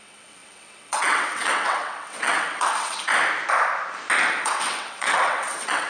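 Table tennis rally: the ball clicking off the paddles and the table, a fast even run of about two to three sharp clicks a second, with a brief echo after each in the hall. One lone click comes first, then a short pause before the rally starts.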